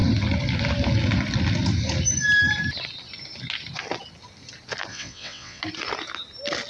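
Gravel crunching for about three seconds, then quieter with scattered small clicks. Short bird calls come through, with low cooing near the end.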